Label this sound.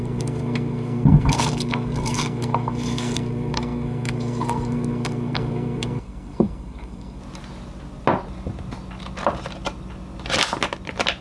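knife chopping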